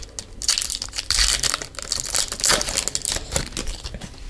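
A foil pack of football trading cards being torn open by hand, with a series of short rips and wrapper crinkles over about three seconds.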